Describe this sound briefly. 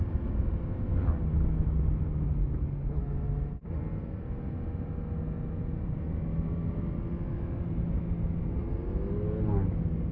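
Motorcycle engine and wind noise heard from the rider's helmet.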